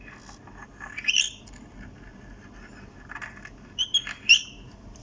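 Tissue wiped over the glass of an empty Seiko 5 watch case: light clicks and rubbing with a few short high squeaks, the sharpest near four and a half seconds in.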